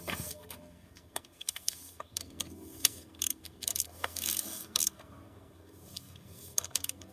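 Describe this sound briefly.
Irregular small metal clicks and rattles of outboard carburetor and intake manifold parts being handled and bolted together.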